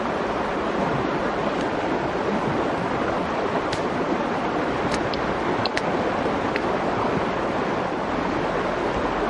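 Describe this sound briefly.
Fast-flowing mountain stream rushing steadily, with a few sharp snaps from a wood campfire.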